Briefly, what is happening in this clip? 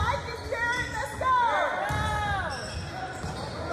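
Basketball game play on a hardwood gym court: sneakers squeaking in many short rising-and-falling chirps, the ball bouncing, and spectators' voices in the background.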